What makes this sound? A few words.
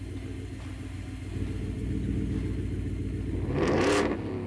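truck exhaust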